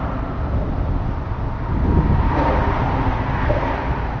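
Outdoor low rumble of wind buffeting the microphone, mixed with traffic noise. About two seconds in it swells, with a faint steady hum, as a vehicle passes on the elevated roadway overhead.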